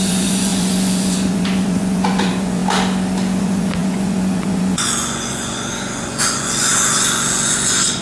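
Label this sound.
dental equipment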